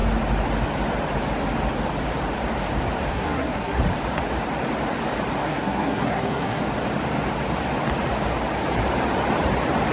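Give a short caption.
Swollen, fast-flowing river water rushing under a concrete bridge: a loud, steady noise.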